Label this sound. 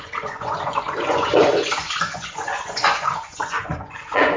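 water tap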